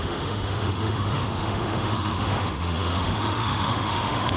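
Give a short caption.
Gas string trimmer running steadily while cutting grass along the edge of a gravel path.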